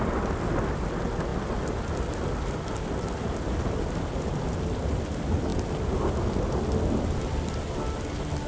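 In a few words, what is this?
thunder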